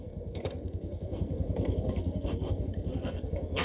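Motorcycle engine running at low revs, a steady rapid low pulsing, with scattered small knocks and rattles from riding over a rough, rutted dirt road.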